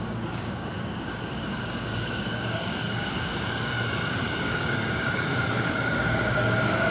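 Electric commuter train approaching a station platform, a low rumble with a steady high whine over it, growing steadily louder.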